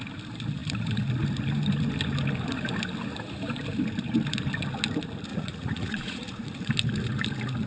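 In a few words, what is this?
scuba bubbles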